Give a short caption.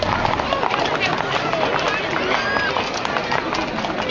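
Many horses' hooves clopping on a brick-paved street at a walk, irregular overlapping clicks, under a crowd's steady chatter.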